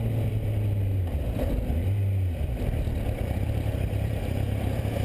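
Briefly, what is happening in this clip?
Kawasaki Z750 inline-four engine through a Scorpion aftermarket exhaust: steady cruising.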